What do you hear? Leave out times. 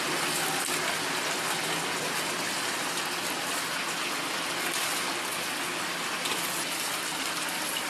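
Kitchen scissors snipping through a whole fried chicken and metal tongs clicking against it, scattered sharp clicks over a steady rushing kitchen noise.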